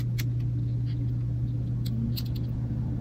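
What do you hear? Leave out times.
Lipstick tubes clicking and tapping against each other and the tabletop as they are handled and lined up: a handful of sharp, separate clicks over a steady low hum.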